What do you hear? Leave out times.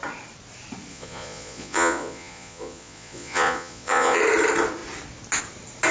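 Five sharp knocks on a thin white metal rack, each with a short metallic ring.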